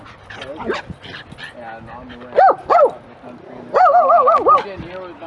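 A dog gives two quick yips about two and a half seconds in, then a longer whining cry that wavers up and down several times.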